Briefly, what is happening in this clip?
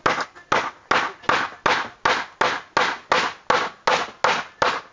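Small axe chopping through a large barracuda's backbone on a wooden table.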